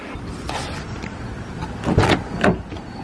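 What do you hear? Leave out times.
Handling sounds at an open car rear door beside a child's car seat.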